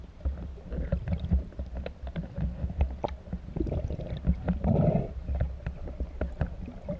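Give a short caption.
Muffled underwater rumble and gurgling heard through a camera housing during a cenote scuba dive.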